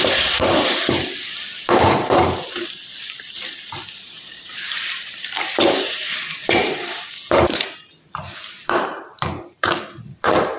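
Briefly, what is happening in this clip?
Water poured into hot fried masala in an aluminium kadai sizzles loudly.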